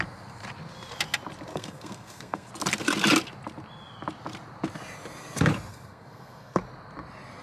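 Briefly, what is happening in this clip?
A string of irregular knocks, clicks and thumps as gear is handled and stowed in and around a pickup truck, with a few heavier thumps.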